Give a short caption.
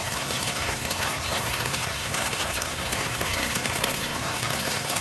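Frozen winged gyoza frying in a nonstick pan, a steady sizzle of water and oil bubbling around the dumplings.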